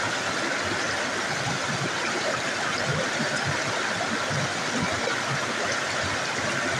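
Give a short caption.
Steady rush of a small river cascade pouring over rocks.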